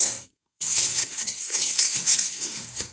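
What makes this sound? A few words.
foil tray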